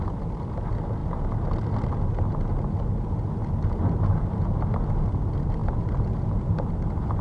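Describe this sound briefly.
Steady in-cabin road noise of a car driving at about 45 km/h: a low rumble of engine and tyres on a snow- and ice-covered road, heard through the dashcam's microphone.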